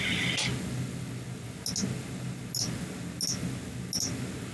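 Computer mouse clicking, about six short sharp clicks spaced roughly a second apart, as answer choices are picked on a web page.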